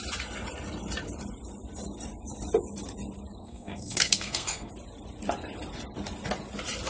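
Folded paper slips rustling and clicking inside a clear plastic jar as a hand rummages and pulls one out, with a few sharper taps of the jar being handled.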